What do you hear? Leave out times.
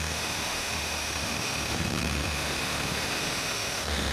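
450-size electric RC helicopter with a Scorpion 2221-8 brushless motor running in flight: a steady low rotor thrum under a high, thin motor and gear whine.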